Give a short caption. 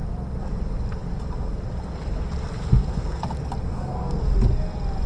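Electrofishing boat under way: a steady low motor rumble with wind on the microphone and a faint steady high whine.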